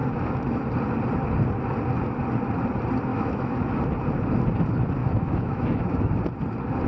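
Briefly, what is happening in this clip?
Wind rushing over a bike-mounted microphone at riding speed, with the hum of road bike tyres on asphalt from a group ride.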